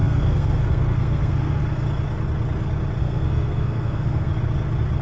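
DAF XF 6x2 tractor unit's diesel engine idling steadily in neutral, heard from inside the cab.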